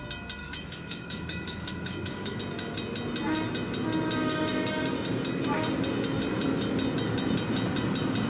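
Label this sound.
crossing bell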